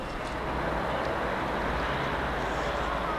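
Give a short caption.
City ambience in a snowstorm.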